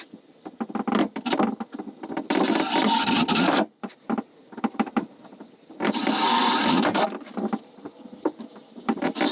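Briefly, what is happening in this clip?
Cordless drill with a 3/16-inch bit drilling holes through a car's sheet-metal hood.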